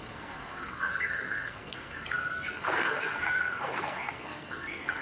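A hooked fish splashing in shallow muddy water as it is pulled out on a line, with the loudest splashes about two and three seconds in. Birds chirp throughout.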